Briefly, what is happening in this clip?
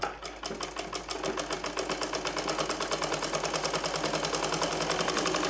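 Black domestic sewing machine stitching a seam, running with a fast, even rhythm of needle strokes.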